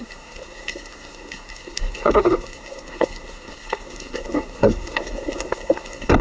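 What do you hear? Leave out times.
Underwater ambience: a steady faint hiss with scattered sharp clicks and crackles.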